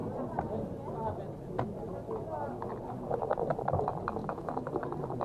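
Backgammon checkers being moved and set down on the board with sharp clicks, then a quick run of rattling clicks about three seconds in, over a murmur of voices.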